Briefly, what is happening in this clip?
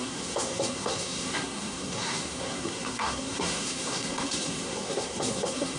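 Dry-erase marker writing on a whiteboard: short, irregular strokes and taps of the tip on the board, over a steady low room hum.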